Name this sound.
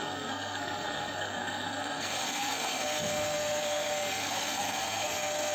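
RC truck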